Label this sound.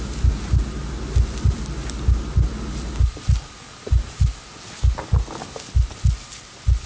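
heartbeat sound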